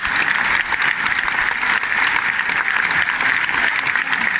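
Large bullring crowd applauding steadily: dense, even clapping.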